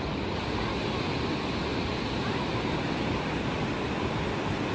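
Floodwater rushing in a steady, unbroken torrent: a flash flood after a downpour.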